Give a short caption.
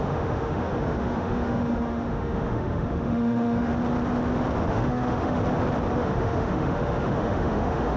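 Parkzone P-51 RC plane's electric motor and propeller running steadily in flight, with heavy wind rush over a wing-tip keychain camera's microphone.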